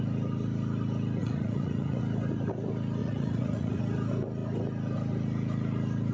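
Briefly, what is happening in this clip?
An engine on the squid-fishing boat running steadily at constant speed, a loud, unchanging low drone.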